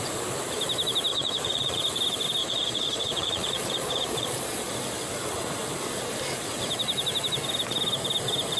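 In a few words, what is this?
insect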